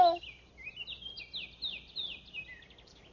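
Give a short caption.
Birdsong at dawn.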